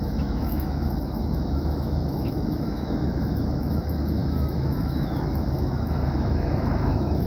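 Helicopter in flight, a steady drone of its rotor and engine.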